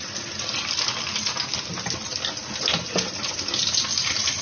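Egg-coated potato cutlets sizzling as they shallow-fry in oil in a frying pan: a steady crackle full of small pops.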